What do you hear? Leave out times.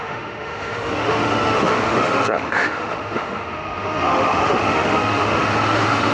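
Honda XL650V Transalp's 647 cc V-twin running under way on a gravel track, with wind and tyre noise over it. The engine note gets louder and softer a few times as the throttle is opened and eased.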